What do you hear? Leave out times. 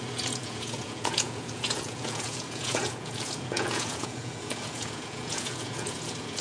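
Wooden spoon stirring and mashing wet pumpkin in an enamelled pot, working in a splash of water just added, with irregular soft squelches and scrapes over a steady faint hiss.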